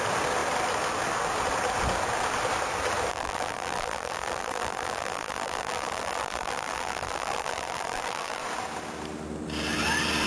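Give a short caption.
A model train running past on garden track, its wheels and motor giving an even whirring rattle.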